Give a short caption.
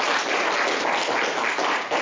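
Audience applauding.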